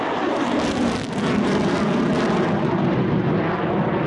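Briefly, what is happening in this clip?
Eurofighter Typhoon's twin EJ200 turbofan jet engines flying past overhead in a display turn.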